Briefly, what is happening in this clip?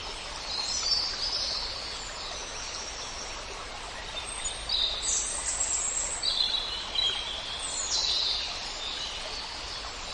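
Small birds chirping and twittering in short high phrases that come in clusters, over a steady hiss.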